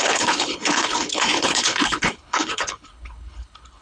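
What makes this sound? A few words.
chip bag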